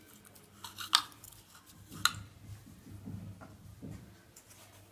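Metal spoon stirring finely chopped raw vegetables in a plastic bowl: soft squishing with a few sharp clicks of the spoon against the bowl, the loudest a little under two and a half seconds in.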